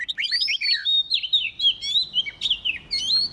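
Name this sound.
songbird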